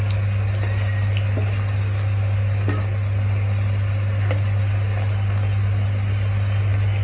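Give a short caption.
Bottle-gourd pakoras deep-frying in hot oil in a kadhai, the oil sizzling steadily, with a few light clicks of a steel slotted spatula turning them. A loud, steady low hum runs underneath.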